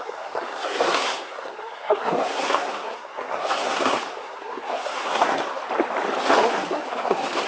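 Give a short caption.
Waders pushing through shallow river water.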